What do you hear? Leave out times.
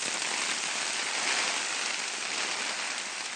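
Very heavy rain pouring down, a steady dense hiss that barely changes.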